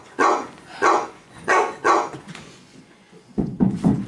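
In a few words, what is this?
dog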